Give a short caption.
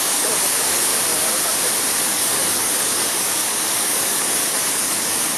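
Steady rushing and splashing of water from arching fountain jets falling into a cascading stream, an even hiss with no pauses.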